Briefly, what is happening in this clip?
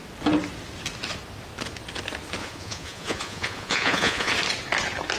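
Small metal fittings, washers and caps being handled and fitted on a fuel cell fill plate.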